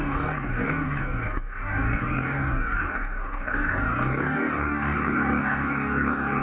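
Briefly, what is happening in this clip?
Trail motorcycle engine being ridden over a dirt trail.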